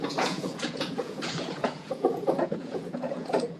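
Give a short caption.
Paper sheets rustling and being shuffled on a table.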